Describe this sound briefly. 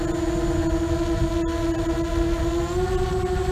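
Brushless motors and propellers of a 180-size FPV mini quadcopter whining steadily, heard through its onboard camera, with the pitch stepping up slightly as the throttle changes.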